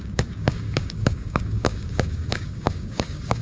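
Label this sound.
hammer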